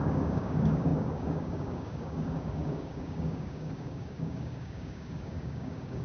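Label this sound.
thunder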